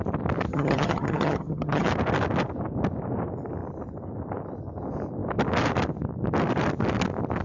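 Wind buffeting a phone's microphone in a loud, steady rumble, with irregular footsteps crunching on stony ground.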